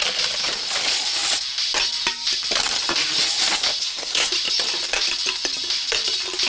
Montreal: Ave. Coronation to Ave. Somerled - Ave. Coronation to Ave. Somerled
3 January 2009, 16:00